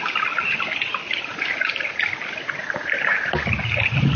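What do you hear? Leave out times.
Underwater ambience in shallow sea water: a steady crackle of many small clicks.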